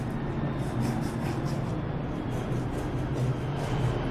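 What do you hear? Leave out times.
A brush scrubbing back and forth over a computer RAM module wet with isopropyl alcohol, cleaning the circuit board.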